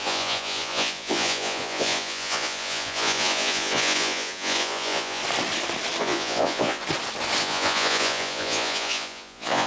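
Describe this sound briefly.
Bubble wrap being handled and pulled open by hand, crinkling and crackling throughout.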